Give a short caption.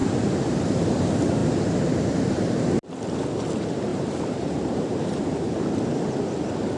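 Fast, muddy river current rushing steadily, a constant full water noise.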